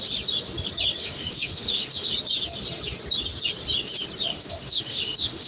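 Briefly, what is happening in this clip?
Many small birds chirping without a break, a dense chorus of quick, high chirps.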